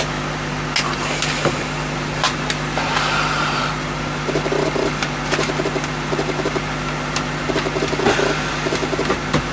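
Surgical tape being handled and pressed down onto a laptop circuit board: a few sharp clicks, the loudest about a second in and another about two and a half seconds in, with soft rustling, over a steady low hum.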